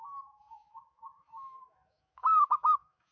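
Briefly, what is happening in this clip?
Zebra dove (local perkutut) singing.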